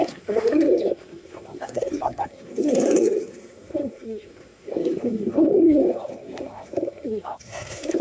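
Domestic pigeons cooing in a flock: repeated low coos from several birds, overlapping and coming every second or two.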